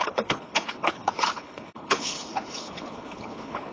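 Eating from a foil-lined freeze-dried meal pouch with a spoon: a quick, irregular run of small clicks and crinkles, then a brief soft rustle about two seconds in.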